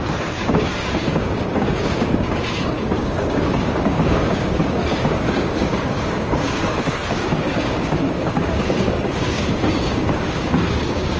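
Freight cars rolling past close by: a steady rumble of steel wheels with repeated clicking over rail joints.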